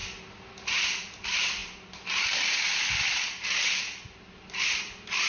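The electric gear motors of a toy remote-control stunt car run in short bursts, about seven of them, each lasting a second or less, as the car is driven and turned on a tile floor.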